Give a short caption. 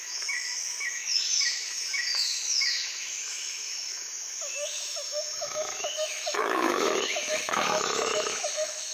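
Rainforest ambience of repeated high bird and insect calls.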